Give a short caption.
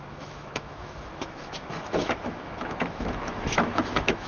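A front door's handle and lock being worked: a run of clicks and rattles.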